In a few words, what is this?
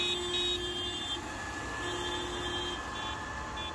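tractor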